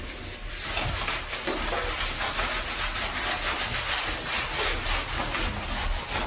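Hands scrubbing shampoo lather through a wet golden retriever's coat: a faint, quick, repeated rubbing that starts about half a second in.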